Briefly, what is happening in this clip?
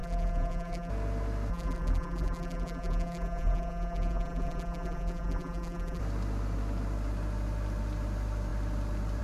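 Kartar combine harvester's diesel engine and threshing machinery running steadily with a deep constant hum while the unloading auger discharges threshed paddy.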